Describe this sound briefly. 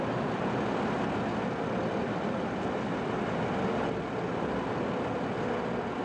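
Steady road traffic noise from running cars and trucks, with no single event standing out.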